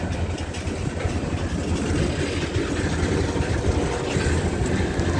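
A freight train of tank and box cars rolling slowly past at a crawl: a low, steady rumble.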